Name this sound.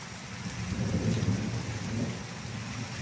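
thunder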